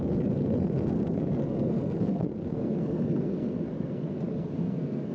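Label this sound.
thunder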